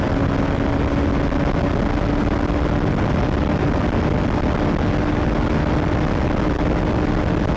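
Bajaj motorcycle engine running steadily at cruising speed, holding one even tone, with heavy wind rushing over the rider's microphone.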